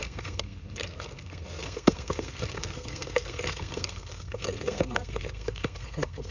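A mesh fish trap is shaken out over a net-lined woven basket, its netting and the plastic bottle inside rustling and crinkling, while catfish drop and flop into the basket. There are many small clicks and knocks throughout, the sharpest about two seconds in.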